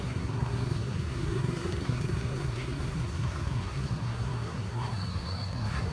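Steady low rumble of an idling vehicle engine. A faint thin high whistle joins near the end.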